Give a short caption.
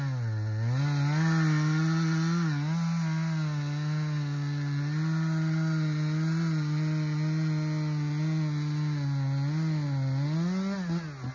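An engine running hard under load, its pitch sagging and recovering again and again.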